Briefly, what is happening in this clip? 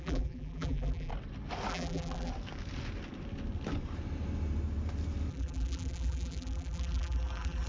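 Steady low rumble of a Nitehawk sweeper truck's engine running.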